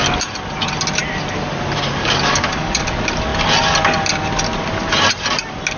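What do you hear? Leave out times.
Irregular small clicks and taps of hands and a small tool working on a sailboat's masthead fitting while the halyard block and anchor light are fitted.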